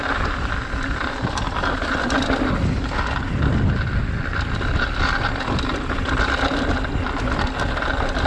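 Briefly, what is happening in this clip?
Mountain bike ridden down a dirt trail, with steady wind rushing over the action camera's microphone, tyre noise on the dirt and constant light rattling of the bike over rough ground.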